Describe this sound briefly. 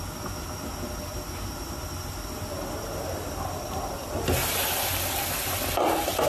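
Soup boiling in a covered pot on a stove: a steady low bubbling.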